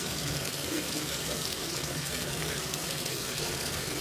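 Bathtub tap running, a steady gush of water pouring from the spout and splashing into the tub.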